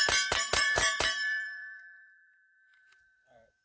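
Smith & Wesson M&P 2.0 Metal pistol fired in a fast string of about six shots, roughly a quarter second apart, with steel targets ringing as they are hit. The ringing fades out over the next two seconds.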